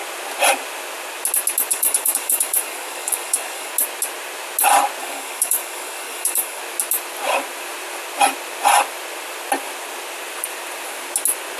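Scattered computer mouse clicks, with a quick run of about a dozen clicks about one and a half seconds in.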